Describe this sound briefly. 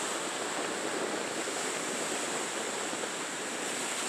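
Gentle surf: small waves breaking and washing up a sandy beach.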